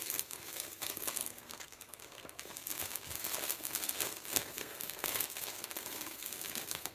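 Clear plastic bag crinkling as skeins of yarn are handled and pulled out of it: a run of faint, irregular crackles.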